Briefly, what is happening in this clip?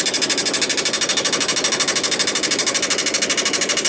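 Direct-push soil drill rig's percussion hammer driving steel probe rods into the ground.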